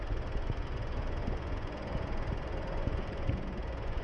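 Fendt RoGator self-propelled sprayer running through a ripe canola field while spraying: steady engine noise under a constant rushing hiss, with irregular low thumps.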